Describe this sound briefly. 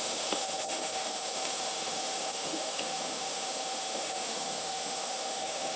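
Meat sizzling in a hot frying pan, with occasional sharp clicks of metal tongs against the pan.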